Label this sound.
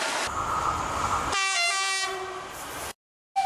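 train horn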